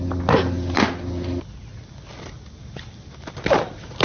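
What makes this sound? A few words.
softball catch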